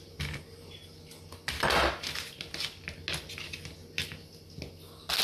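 A kitchen knife knocking against a plastic cutting board as cheese is cut, a few separate knocks, the loudest about one and a half seconds in. Near the end a plastic cheese wrapper crinkles as it is handled.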